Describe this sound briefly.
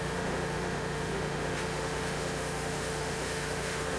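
Pressure washer running steadily while its wand blasts water into mud and standing water to dig out soil.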